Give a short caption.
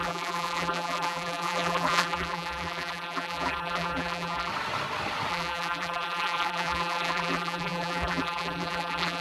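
Passenger train running, heard from an open coach window: a steady rush of wheels on rail and passing air.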